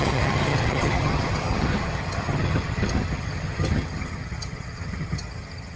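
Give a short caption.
KiHa 47 diesel railcar passing over a level crossing: a low diesel rumble builds.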